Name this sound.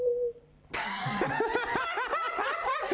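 laughter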